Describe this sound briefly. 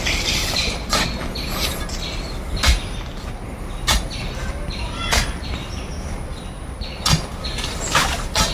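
Long iron digging bar jabbing into the soil and roots under a coconut palm's root ball, undercutting it to free the palm for transplanting: about nine sharp strikes at irregular intervals, some two close together.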